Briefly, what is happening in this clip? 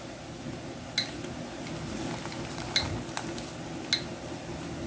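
A handful of faint, sharp clicks at irregular intervals from a handheld Geiger counter as it is held and tested, over a low steady hum.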